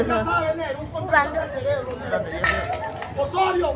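Several people's voices talking and calling out over one another, indistinct chatter.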